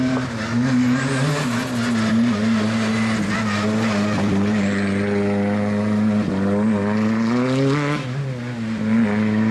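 Hyundai rally car's engine running hard at high revs through a loose gravel corner, its note holding fairly steady with short dips and recoveries as the driver works the throttle, over the hiss of tyres and gravel.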